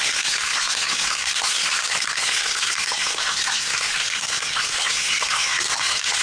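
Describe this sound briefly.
Food frying in hot oil.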